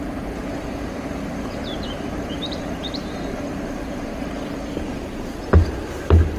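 Steady low outdoor background rumble with a few faint bird chirps, then footsteps on the steps of a steel railway footbridge: three heavy footfalls in the last second and a half, about half a second apart.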